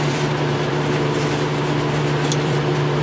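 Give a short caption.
Steady mechanical background hum, like a fan or ventilation unit running.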